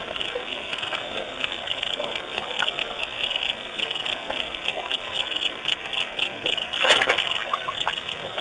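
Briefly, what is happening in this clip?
Night waterhole ambience: a steady, dense chorus of frogs and insects calling rapidly, with water sounds.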